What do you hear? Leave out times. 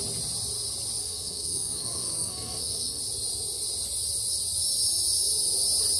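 Steady high-pitched chorus of insects singing, over the low rumble of an airplane passing overhead that slowly fades away.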